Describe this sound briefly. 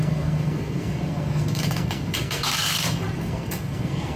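Steady low hum of background traffic.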